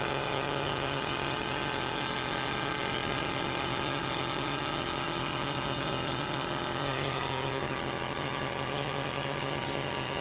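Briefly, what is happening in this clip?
A couple of clicks.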